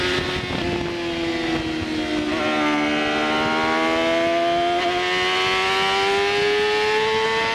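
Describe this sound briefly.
Yamaha R6's inline-four engine at racing speed on track, its pitch rising and falling with throttle and corners.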